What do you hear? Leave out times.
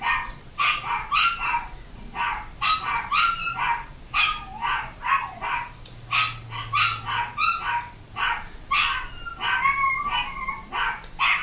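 Recording of several dogs barking and yipping, played back through a speaker: a dense run of short, high calls with bending pitch and only brief gaps.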